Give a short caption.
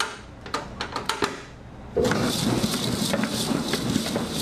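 Commercial dough mixer's hook churning sweet dough in a stainless-steel bowl, coarse pearl sugar crunching and rattling against the steel as it is kneaded in, over a low steady hum.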